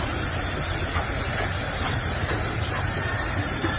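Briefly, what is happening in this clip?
Steady, high-pitched chorus of insects such as crickets or cicadas.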